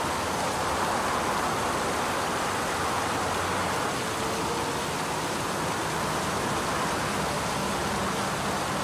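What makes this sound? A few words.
traffic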